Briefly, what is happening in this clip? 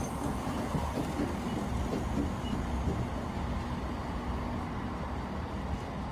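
Freight train of empty flat wagons rolling past at low speed: a steady noise of wheels on the rails with a few faint clicks.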